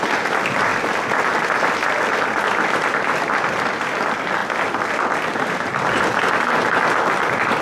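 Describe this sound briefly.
Audience applauding.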